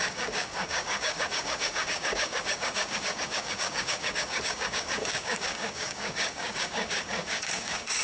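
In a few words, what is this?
hand saw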